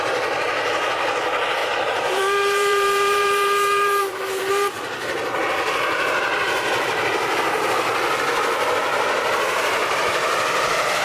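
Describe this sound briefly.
Steam locomotive hauling passenger carriages past, running steadily with wheel and rail noise.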